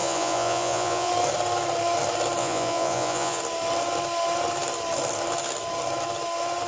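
Handheld electric mixer running steadily, its beaters churning through cake batter with mashed banana just added; a steady motor whine that wavers slightly in pitch.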